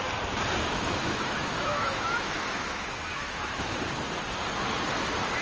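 Sea surf washing on a shore, a steady rushing noise that swells only slightly.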